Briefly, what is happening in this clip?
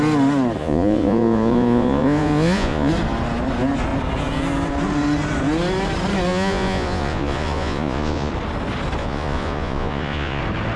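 Motocross dirt bike engine revving hard and easing off over and over as the throttle opens and closes through the track's jumps and ruts, heard loud and close from the bike itself.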